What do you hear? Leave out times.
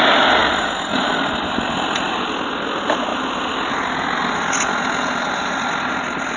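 The engine of a Mr. Sawmill Model 30 portable band sawmill runs steadily as its band blade saws lengthwise through a log.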